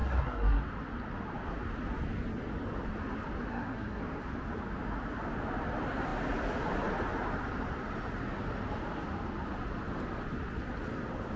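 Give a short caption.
City street traffic noise.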